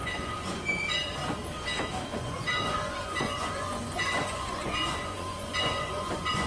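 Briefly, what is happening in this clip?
A steam locomotive standing at the platform, hissing steam with several steady tones held throughout.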